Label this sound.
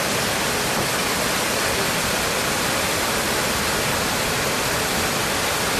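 river water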